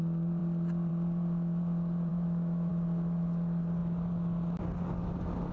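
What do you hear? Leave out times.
Mercury outboard motor running steadily at cruising speed as the boat travels upriver: a loud, even drone.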